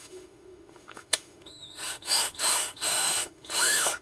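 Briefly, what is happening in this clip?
Parkside PBSA 12 E4 12 V cordless drill's motor run in a series of short trigger pulls, each rising in pitch as it spins up and falling as it stops, the later ones held longer, the last reaching a steady speed. A single sharp click comes just before the first run.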